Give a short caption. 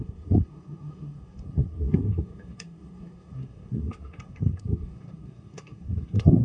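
Bolts and a T-handle wrench clicking, clinking and knocking against the cover of a two-stroke grass-cutter engine as the cover is refitted and its bolts are turned in. The knocks come irregularly.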